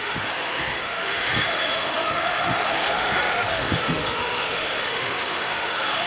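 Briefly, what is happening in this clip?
Airbus A320neo jet engines at low taxi power, a steady rushing noise with a thin high whine, as the airliner rolls slowly along the runway.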